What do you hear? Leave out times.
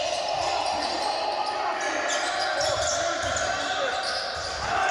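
A basketball being bounced repeatedly on an indoor court during a game, with voices over it.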